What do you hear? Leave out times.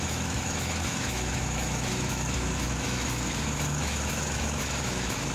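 Bunton commercial walk-behind mower's small gasoline engine running steadily and loudly on its new carburetor, on a test run after the carburetor swap.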